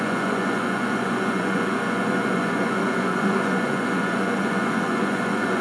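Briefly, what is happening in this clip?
Steady electrical hiss and hum with no speech.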